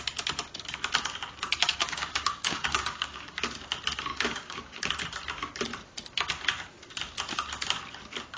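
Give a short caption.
Fast, continuous typing on an MSI GK80 mechanical gaming keyboard with Cherry MX Red linear switches.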